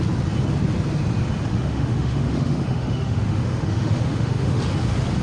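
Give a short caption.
Motorcycle engine running with steady road and traffic noise, heard from on board the moving bike.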